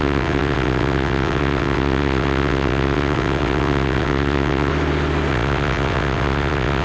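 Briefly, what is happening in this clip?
Paramotor engine and propeller running steadily under power.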